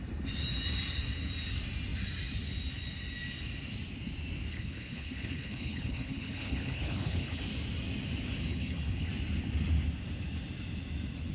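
Union Pacific intermodal freight train's well cars rolling past, a steady low rumble of wheels on rail with a thin, high-pitched wheel squeal over it that fades somewhat toward the end.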